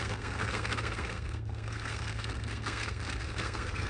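Plastic bag crinkling as it is shaken and squeezed to empty crumbly, mycelium-colonised oyster mushroom sawdust into a pot, a dense crackle of small clicks and rustles.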